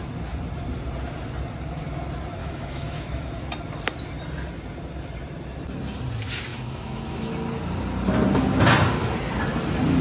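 Steady low rumble of street traffic, then, from about seven and a half seconds in, a large stainless-steel cooking pot being gripped and shifted, with louder metal sliding and scraping.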